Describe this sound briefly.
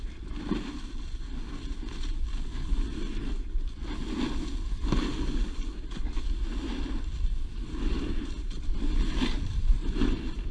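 Snowboard sliding and scraping over packed snow on a downhill run, with wind rumbling on the action camera's microphone.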